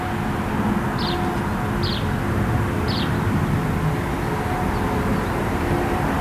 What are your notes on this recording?
Katholische Kirche Sankt Antonius, Geläut 18:00 Uhr, Zoom H4n